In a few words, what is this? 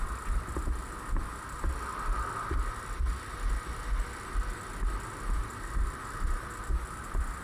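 footsteps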